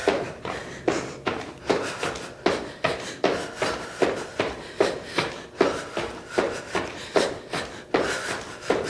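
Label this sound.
footsteps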